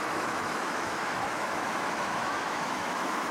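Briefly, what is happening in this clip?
Road traffic: cars passing close by on the street.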